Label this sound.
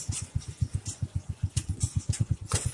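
motorcycle engine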